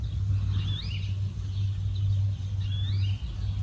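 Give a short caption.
Ducklings peeping.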